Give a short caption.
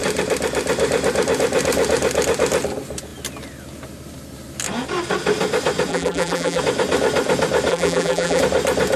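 An off-road 4x4's engine being cranked on the starter motor in three long tries, with a fast, even pulsing churn and short pauses between, never catching.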